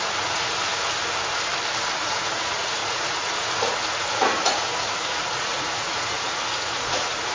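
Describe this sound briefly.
Chopped chicken and cauliflower sizzling as they sauté in an open pan: a steady frying hiss.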